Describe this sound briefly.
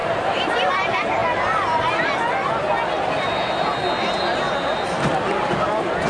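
Football stadium crowd in the stands: many voices talking at once, a steady hubbub with no single speaker standing out.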